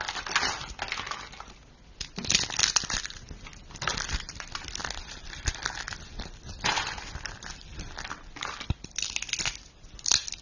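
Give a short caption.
Thin, brittle plastic-like sheets crunched and crinkled in the hands, along with rolled coils of the same material being squeezed. It makes a dense, irregular crackle of small snaps and tearing sounds.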